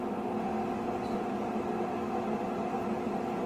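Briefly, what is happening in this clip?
Steady hum of a running kitchen appliance.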